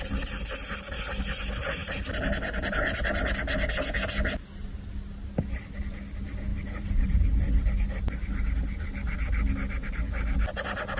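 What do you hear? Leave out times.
Stylus tip rubbing and scratching across an iPad Pro's glass screen in painting strokes, with short pauses between strokes and a few light taps of the tip.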